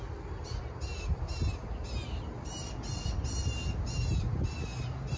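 Blue jay giving a rapid series of short calls, about three a second, starting about half a second in, with wind rumbling on the microphone underneath.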